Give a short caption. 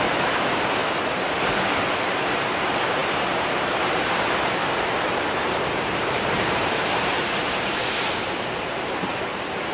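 Ocean surf: waves breaking and washing ashore in a continuous rush that swells and eases slowly.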